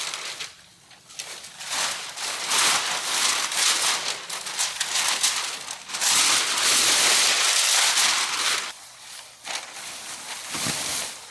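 Bursts of rustling, crinkling noise with no clear tone, loudest a little past halfway through.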